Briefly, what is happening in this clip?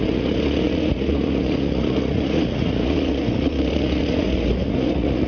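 Off-road dirt bike engine running steadily under way on a rough trail, its pitch rising and falling with the throttle.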